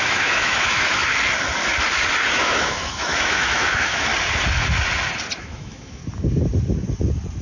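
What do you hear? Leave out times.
Garden hose spray nozzle showering water onto a potted philodendron's leaves.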